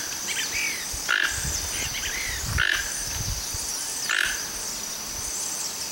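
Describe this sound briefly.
Toco toucan calling.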